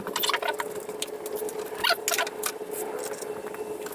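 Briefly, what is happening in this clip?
Wrench working the cylinder head nuts of an A-series engine during tightening.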